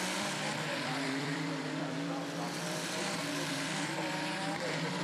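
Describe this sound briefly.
Several Ferrari Challenge race cars running together in a pack through a corner, their engine notes overlapping and shifting in pitch as they brake and accelerate.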